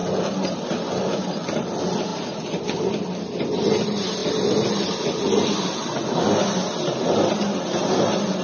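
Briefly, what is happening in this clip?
Mini rice thresher running: its wire-loop drum spins with a steady mechanical hum while rice bundles are pressed onto it, the stalks thrashing against the wire teeth as the grain is stripped.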